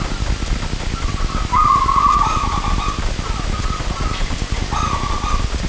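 A zebra dove (perkutut) cooing: a strong phrase of trilled coos about two seconds in and a shorter one near the end, over a steady low rumble.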